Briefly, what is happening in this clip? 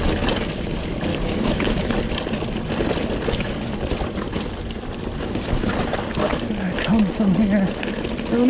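Mongoose Ledge X1 full-suspension mountain bike riding over a rocky dirt trail: tyres rolling over stones, with frequent short rattles and knocks from the bike and wind noise on the microphone.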